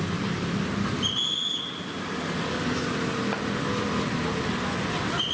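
Busy city street ambience with steady traffic noise. A short, high, steady tone sounds twice: about a second in and again near the end.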